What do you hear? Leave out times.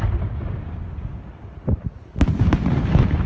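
Aerial firework shells bursting in a pyrotechnic display.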